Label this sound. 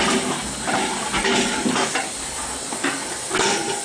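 handling noise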